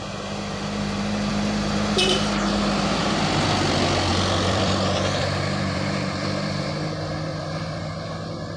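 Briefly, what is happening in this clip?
Heavy trucks loaded with sugarcane running past on a downhill stretch, their diesel engines holding a steady note that shifts in pitch a few times.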